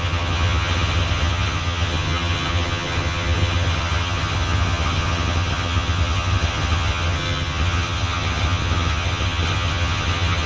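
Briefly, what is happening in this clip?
Offroad go-kart's engine running under throttle through its torque converter as the kart speeds along a dirt road, with tyre and gravel noise and heavy wind rumble on the helmet microphone.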